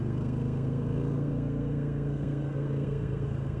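Harley-Davidson Sportster XL1200's air-cooled V-twin through an aftermarket Vance & Hines exhaust, loud and running at a steady cruising pitch while the bike rides along.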